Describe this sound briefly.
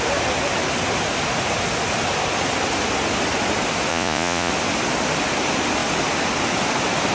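Rushing water of a rocky stream tumbling over boulders, a steady even rush that grows gradually louder.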